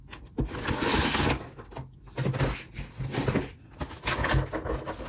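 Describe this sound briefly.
A cardboard collection box being opened and its clear plastic packaging tray handled.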